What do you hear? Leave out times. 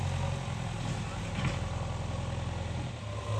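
JCB 3DX backhoe loader's diesel engine working under load as the machine pushes and levels soil, its note rising and falling with the throttle.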